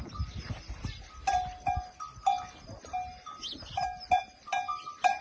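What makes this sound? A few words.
bell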